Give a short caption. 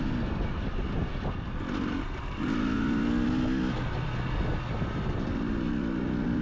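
Two-stroke enduro motorcycle engine heard from the rider's seat, its pitch rising and falling again and again as the throttle is opened and rolled off.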